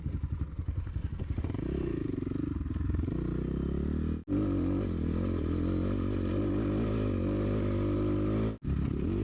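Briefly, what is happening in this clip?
Enduro dirt-bike engine running at low revs with a rapid pulsing beat.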